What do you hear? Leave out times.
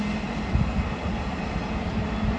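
Freight train of covered wagons rolling away along the track: a steady rumble of wheels on rail with a low hum.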